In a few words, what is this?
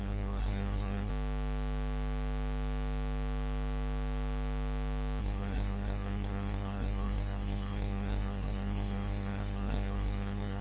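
mains hum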